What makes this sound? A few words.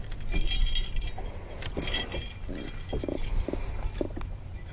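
fishing tackle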